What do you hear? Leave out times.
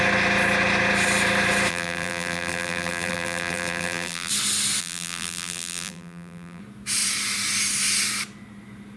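Airbrush spraying primer with a steady hiss over the hum of its compressor.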